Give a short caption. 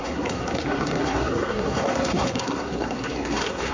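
Ganges river water splashing and trickling, with many small splashes.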